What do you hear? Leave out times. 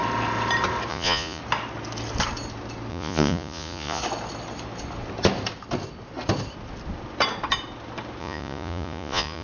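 Metal parts of HID-light transformers clinking and knocking as they are taken apart, over a steady low hum.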